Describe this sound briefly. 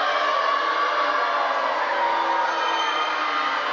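Spectators in a wrestling crowd yelling and calling out over one another, with children's voices among them.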